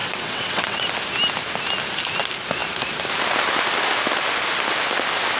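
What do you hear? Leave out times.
Heavy rain falling steadily on a tarp shelter and forest leaves: a dense, even hiss with scattered drip ticks.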